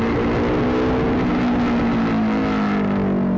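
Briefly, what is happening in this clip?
KTM RC390's single-cylinder engine running hard, heard from on the bike, its pitch climbing and falling repeatedly as it accelerates down straights and slows for corners.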